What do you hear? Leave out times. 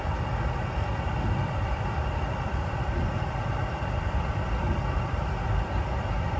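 Steady low rumble and hiss aboard a Boeing 717-200 airliner.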